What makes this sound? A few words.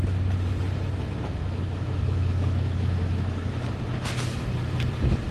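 vehicle engine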